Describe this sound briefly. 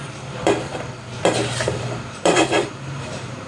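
Plastic plate tapping and scraping against the rim of a steel bowl as chopped vegetables are pushed off it by hand.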